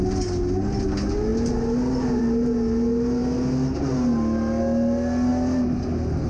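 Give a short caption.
Race car engine heard from inside its bare, roll-caged cabin, running hard under load.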